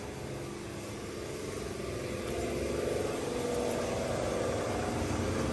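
An engine idling steadily, getting gradually louder.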